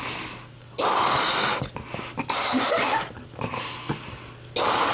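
A person blowing up a rubber balloon: three long, forceful puffs of breath blown into it, with short pauses between them to draw breath.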